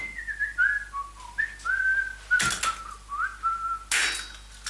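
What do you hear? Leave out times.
A man whistling a wandering tune while he tinkers.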